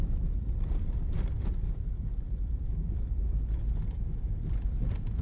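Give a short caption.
Car driving on snow-covered roads, heard from inside the cabin: a steady low rumble of engine and tyre noise.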